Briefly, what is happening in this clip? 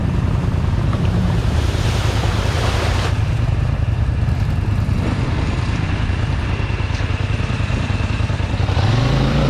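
Off-road vehicle engine running steadily under load.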